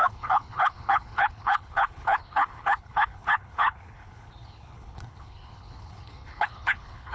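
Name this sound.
turkey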